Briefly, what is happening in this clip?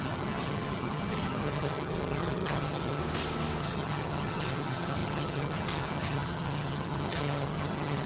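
Insects, crickets or similar, trilling steadily at a high pitch, over a low rumble.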